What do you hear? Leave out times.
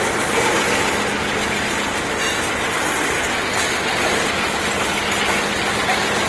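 Freight train of covered hopper cars rolling slowly past, a steady rumble of steel wheels on the rails.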